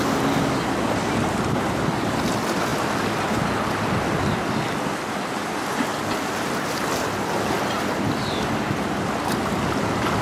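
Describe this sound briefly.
Strong wind buffeting the microphone over choppy water, with waves splashing and slapping.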